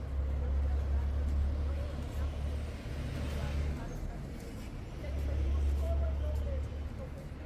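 City street traffic: a low engine rumble from passing vehicles that swells twice, with a voice speaking quietly underneath.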